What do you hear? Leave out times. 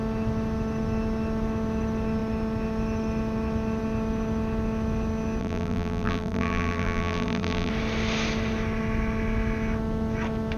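HP Scanjet G4050 flatbed scanner working through a scan: a faint, steady hum of several fixed tones from its carriage motor.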